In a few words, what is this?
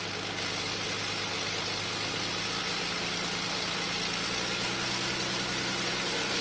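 aircraft engine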